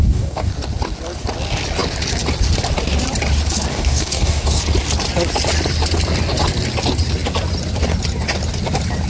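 Horse hoofbeats on the soft dirt of an arena: a continuous run of muffled, irregular clops, over a low rumble.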